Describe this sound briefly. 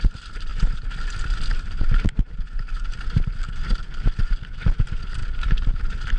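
Mountain bike rattling and jolting over a loose, rocky track at speed: a constant clatter of tyres striking stones and the bike chattering, with dense, irregular knocks throughout.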